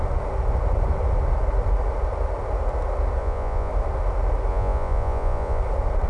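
RC Hobbyzone Super Cub's E-flite Power 10 brushless electric motor and 11x7 APC propeller running steadily at cruise, with a faint steady hum. Wind rushes and buffets low on the onboard microphone.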